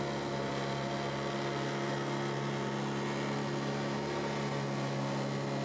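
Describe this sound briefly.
A small open boat's outboard motor running steadily, pushing the boat along at an even speed.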